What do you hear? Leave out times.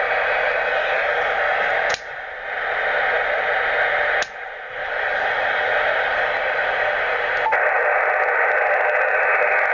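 Yaesu FT-857D receiver audio in upper sideband.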